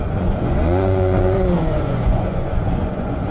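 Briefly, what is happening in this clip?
Motorcycle on the move, with a steady low rumble of wind and road on the rider's microphone.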